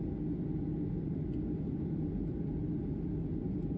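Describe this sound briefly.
Steady cabin drone of a Boeing 757-200 climbing, heard from inside the cabin: engine and airflow noise as a constant low rumble with a faint steady hum.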